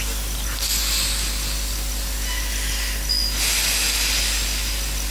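A reciter's breaths into a close microphone: two short hisses, about a second in and a louder one near four seconds, over a steady low hum from the sound system.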